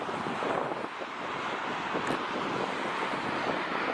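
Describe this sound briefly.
Road traffic on a multi-lane highway, a steady noise of passing cars.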